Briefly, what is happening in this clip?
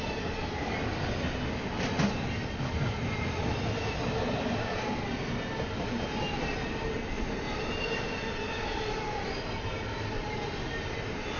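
Double-stack intermodal container well cars rolling past close by: the steady rumble and clatter of steel wheels on the rails.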